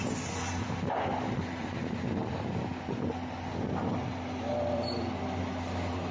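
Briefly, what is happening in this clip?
Construction-site machinery running with a steady low engine hum, under scattered knocks and clanks of site work.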